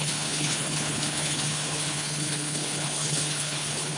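Freshly added masala paste frying in hot oil with whole spices in an aluminium kadai: a steady sizzle that slowly eases off.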